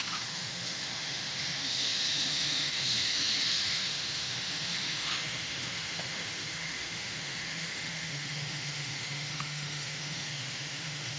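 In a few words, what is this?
rain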